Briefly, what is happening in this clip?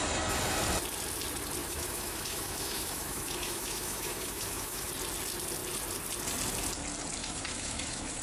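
Steady hiss of heavy rain, with an Airbus A320 airliner's jet engines running on a wet runway.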